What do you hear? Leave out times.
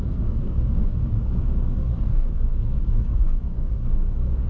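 A loud small sports car driving in traffic: a steady low engine and exhaust rumble mixed with tyre and road noise, with slight shifts in engine pitch.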